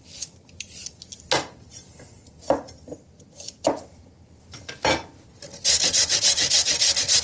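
A knife strikes through carrots onto a wooden cutting board, four sharp chops about a second apart. About five and a half seconds in, a carrot is rubbed quickly up and down a metal box grater, giving a fast, even rasping.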